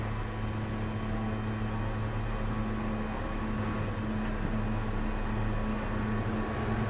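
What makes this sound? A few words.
machinery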